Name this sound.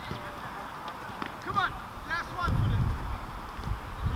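football kick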